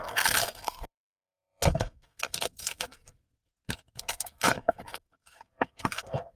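Kraft paperboard takeout boxes being handled and their folded flaps opened: a string of crinkles, scrapes and taps with short pauses between.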